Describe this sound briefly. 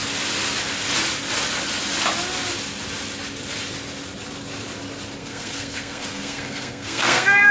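Domestic cat meowing loudly and insistently, begging for fish.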